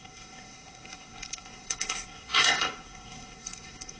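Small metal clicks and rattles as a drill-press fixture's clamp is loosened and the steel hole guide lifted off, with one sharp metal clank that rings briefly about two and a half seconds in.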